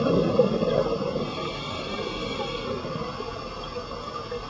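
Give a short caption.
Scuba diver breathing through a regulator underwater.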